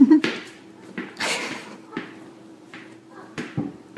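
Soft scattered scuffs and taps of a cat pouncing after a small ball on a tile floor, over a faint steady hum.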